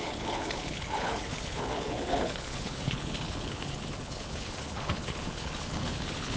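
A thick New York strip steak sizzling steadily in a hot Lodge cast iron pan.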